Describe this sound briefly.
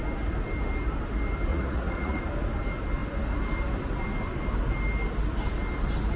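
Steady low rumble of street traffic and idling vehicles.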